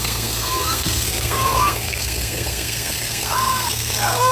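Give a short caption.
Waterfowl calling from the pond.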